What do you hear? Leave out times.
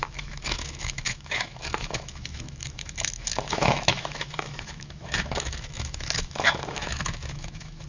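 Knife blade slicing thin plates off a bar of dry, hardened soap: a dense run of crisp crackling and scraping as the brittle flakes break away.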